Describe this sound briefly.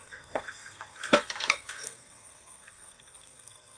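Scraping and tapping of a soldering iron and fingers on an LED bulb's aluminium board as a wire is soldered onto its F pad.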